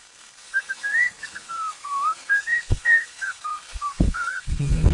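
A person whistling a wandering tune in short phrases, with a few dull thumps; a voice comes in near the end.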